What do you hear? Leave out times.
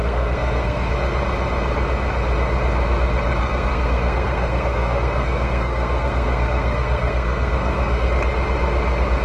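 Pipistrel Virus light aircraft's Rotax 912 flat-four engine and propeller running at steady power, an even drone with no change in pitch.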